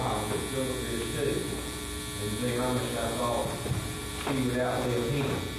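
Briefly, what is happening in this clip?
Indistinct speech from people in the room, over a steady electrical hum and buzz.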